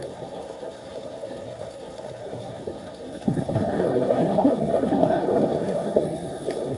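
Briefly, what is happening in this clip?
Scuba diver's exhaled bubbles rushing out of the regulator, heard underwater.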